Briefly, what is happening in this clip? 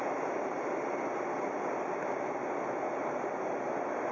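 Toronto subway train of Hawker-Siddeley H4 cars running, a steady loud rumble and rattle of wheels on rail.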